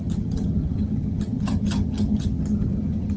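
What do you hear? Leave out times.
Light, irregular clicks and taps of wire ring terminals and small hardware being handled on a motorcycle's battery cable connection, over a steady low hum.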